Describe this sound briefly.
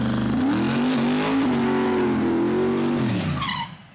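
Chevy S10 drag truck's engine running loudly at a steady idle, heard from inside the cab.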